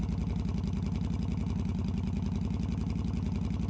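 Yamaha V Star 1300 (XVS1300) V-twin idling steadily through loud Hard Krome drag pipes: an even, low, rapid exhaust beat.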